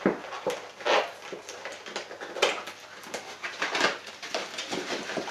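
Paper packaging rustling and crinkling in irregular bursts as a boxed item is unwrapped and handled, with a few small clicks and knocks.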